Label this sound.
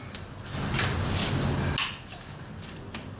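gas jet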